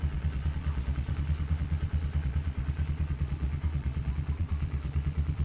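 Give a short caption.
Carburetted Kawasaki Ninja 250's parallel-twin engine running through a Two Brothers aftermarket exhaust.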